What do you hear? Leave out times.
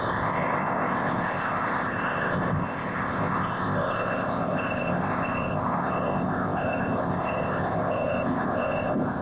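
Heavy earthmoving machinery at work: a large hydraulic excavator's diesel engine running with a steady, noisy rumble.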